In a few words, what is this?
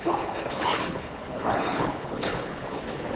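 rubber band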